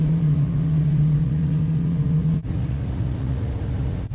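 Motor boat's engine running steadily at cruising speed, a loud even drone heard inside the cabin. It breaks off for an instant twice, and its pitch shifts slightly after each break.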